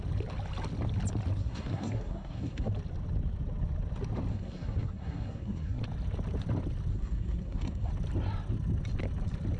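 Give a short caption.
Water splashing and slapping against the side of an inflatable boat as a hooked ahi tuna is held and gaffed alongside, with many short irregular splashes. A heavy low wind rumble on the microphone runs under it.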